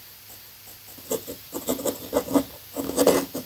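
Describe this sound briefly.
Pen writing by hand on a sheet of paper.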